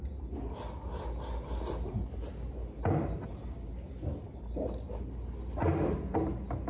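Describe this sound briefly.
Eating sounds: wooden chopsticks tapping and scraping in a porcelain rice bowl of katsudon, with small clicks throughout.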